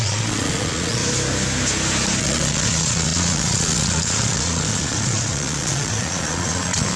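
A motor vehicle engine running steadily as a low, even hum, over a constant hiss and a thin, steady high tone.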